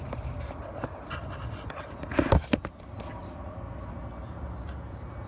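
Handling noise from a phone camera rubbing and knocking against clothing: scattered rustles and clicks over a low rumble, with one sharp knock about two seconds in.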